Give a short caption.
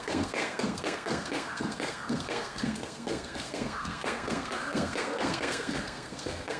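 Two speed jump ropes whipping round and ticking on the gym floor in fast double-unders.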